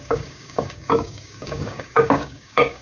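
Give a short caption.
A black spatula stirring chicken, yogurt and masala in a clay handi.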